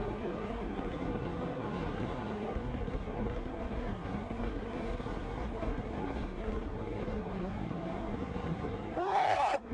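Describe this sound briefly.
Loud, steady rush of wind on the microphone and road noise from a motorcycle riding at speed.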